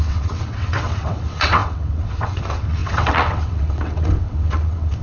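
Pages of a hardcover picture book being turned and pressed flat by hand: paper rustling, with two sharper swishes about one and a half seconds in and again about three seconds in, over a low steady hum.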